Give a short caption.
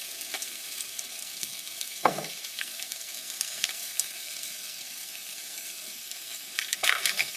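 Food sizzling steadily in a hot frying pan, with a cooking utensil stirring and scraping in the pan.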